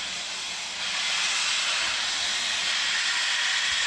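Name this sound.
steam locomotive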